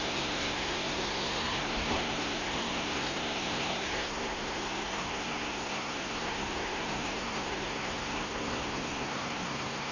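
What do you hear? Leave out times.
Heavy downpour on a pond's surface and on surrounding trees and bamboo.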